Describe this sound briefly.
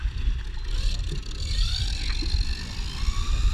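Geared electric motor (Hacker A40) and three-blade propeller of a quarter-scale RC Piper PA-18 floatplane whining as it taxis on the water, the pitch rising and falling with the throttle. Wind rumbles on the microphone throughout.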